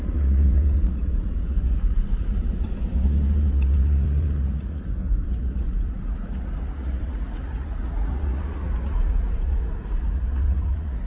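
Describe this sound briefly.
City street traffic.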